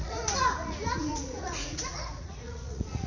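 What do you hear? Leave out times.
Many young children's voices at once, overlapping.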